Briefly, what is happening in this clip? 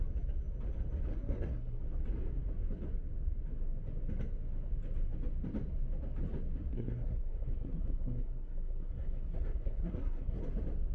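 Electric commuter train running along the line, heard from inside the passenger car.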